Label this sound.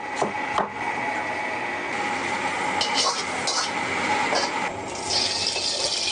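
knife chopping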